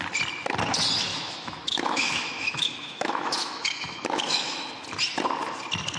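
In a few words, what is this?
tennis ball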